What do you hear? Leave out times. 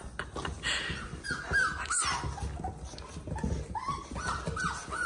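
Cavalier King Charles Spaniel puppies yipping and whimpering at play.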